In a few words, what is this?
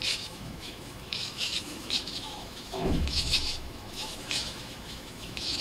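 knitting needles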